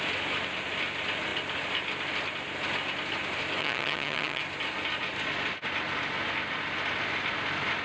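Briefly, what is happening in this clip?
Tractor-powered wheat thresher running steadily: a steady engine drone mixed with the churning of the thresher as wheat is fed in. The sound changes abruptly a few times.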